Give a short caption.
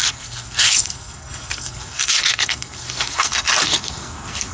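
An ear of Silver Queen sweet corn being shucked by hand, its green husks tearing off in a series of irregular ripping, crackling pulls.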